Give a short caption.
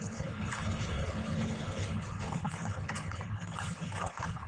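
Plastic clicks, knocks and rattles of a toy truck's chassis and battery pack being handled, as the battery plug is pushed into its connector.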